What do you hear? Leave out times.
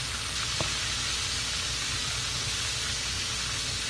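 Flour- and cornstarch-coated octopus tentacles deep-frying in hot oil in a pan: a steady, loud sizzle.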